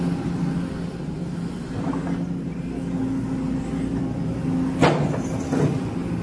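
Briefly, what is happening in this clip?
Kobelco SK125SR-3 hydraulic excavator working: the diesel engine runs steadily under hydraulic load as the boom and bucket are worked and the upper structure swings. A few sharp knocks break in.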